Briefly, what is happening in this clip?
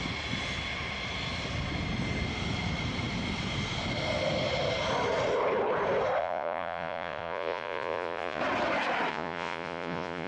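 F/A-18 jet fighter's engines during a display flight: loud jet noise sweeping in pitch as the jet passes.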